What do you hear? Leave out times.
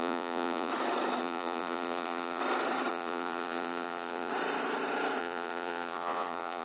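BMW G310R's 313 cc single-cylinder engine and exhaust running under way at low to moderate road speed. The engine note rises and falls several times with throttle changes.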